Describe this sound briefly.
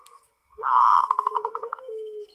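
Zebra doves (perkutut) cooing: bursts of rapid trilled coos recur.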